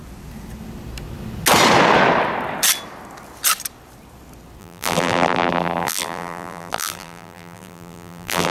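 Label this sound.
shotgun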